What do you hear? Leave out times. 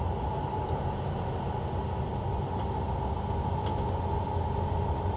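Inside a Mercedes-Benz Citaro C2 LE city bus under way, heard from near the rear: the diesel engine and ZF Ecolife automatic gearbox running, with steady road and tyre noise.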